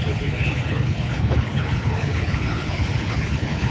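Outdoor beach ambience: a low, uneven rumble with faint voices of people around.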